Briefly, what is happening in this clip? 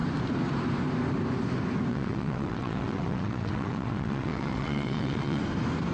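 Steady low rumble of a motor vehicle moving across the ground.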